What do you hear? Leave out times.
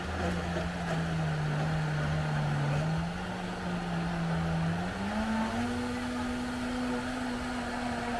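A motor hums steadily over crowd noise. Its pitch sags a little.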